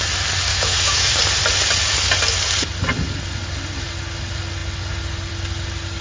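Beef steak sizzling on a hot grill plate, with a few light clicks of metal tongs. The sizzle cuts off suddenly about two and a half seconds in, leaving a quieter background with a faint steady hum.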